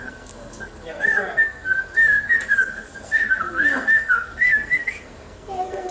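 Three- to four-week-old Old English Sheepdog puppies whining: a string of short, high, wavering squeaks that start and stop, with a few lower whimpers among them.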